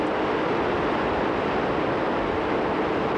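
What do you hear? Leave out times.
Tidal rapids running at full flow: a continuous rush of whitewater that stays steady throughout, with a faint steady hum underneath.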